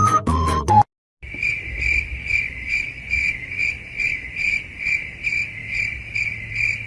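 A few chiming notes end about half a second in; after a short silence a cricket starts chirping, a high steady trill pulsing about three times a second.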